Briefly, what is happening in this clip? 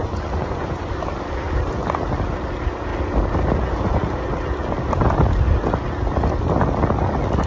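Wind buffeting the microphone of a moving Zero 10 electric scooter, over the rumble of its tyres rolling on a sand-strewn concrete path, rising and falling in gusts.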